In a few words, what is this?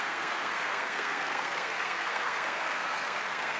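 audience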